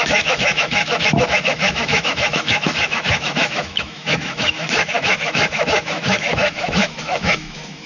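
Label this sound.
hand saw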